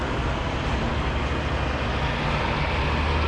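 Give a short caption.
Street traffic with a semi-truck's diesel engine rumbling past.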